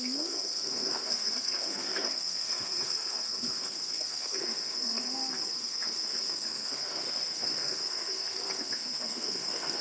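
A steady, high-pitched insect chorus droning without a break, with faint voices underneath.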